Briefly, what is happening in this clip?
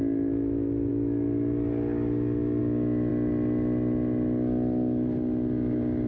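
Honda Grom MSX125's single-cylinder four-stroke engine running under way, its note holding steady for long stretches and dropping and rising again a few times as the throttle and gears change.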